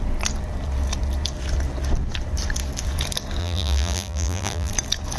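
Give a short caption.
Close-miked ASMR eating sounds: the shells of large red shrimp crackling and tearing as they are peeled apart by hand, mixed with biting and chewing, many small clicks and crackles throughout.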